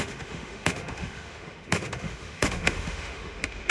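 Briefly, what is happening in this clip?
Aerial fireworks display: shells bursting in quick, irregular succession, a dense run of sharp bangs over a continuous low rumble.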